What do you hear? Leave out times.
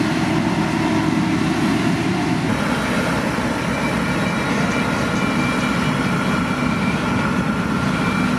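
Motor grader's diesel engine running steadily under working load.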